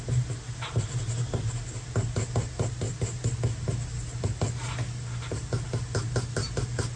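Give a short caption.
Colored pencil stroking on Fabriano Artistico watercolor paper, faint, in quick short strokes repeated many times.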